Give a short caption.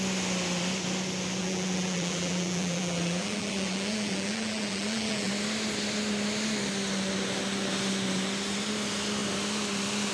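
International limited pro stock pulling tractor's turbocharged diesel engine running hard under full load while pulling the sled.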